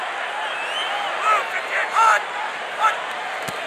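Stadium crowd noise at a football game, a steady roar of the crowd with scattered shouts rising out of it and a couple of sharp clicks about three seconds in.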